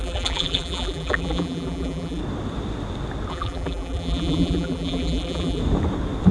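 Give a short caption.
Fishing kayak sitting on calm water: a faint low rumble with scattered small knocks and clicks from the hull and gear.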